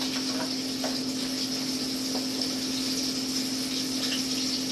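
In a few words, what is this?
deep fryer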